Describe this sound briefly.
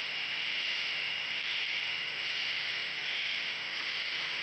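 Steady night chorus of insects, a dense high shrill that gently swells and fades.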